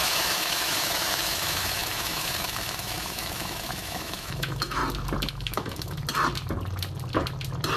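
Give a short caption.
A hot-oil tadka of spices and curry leaves is poured onto a gravy okra curry.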